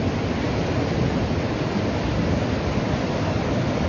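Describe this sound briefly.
White-water rapids of a rocky mountain river rushing over boulders.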